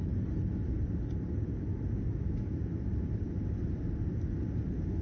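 Steady low rumble of an airliner's engines and airflow, heard inside the passenger cabin shortly after takeoff, with a faint steady whine above it.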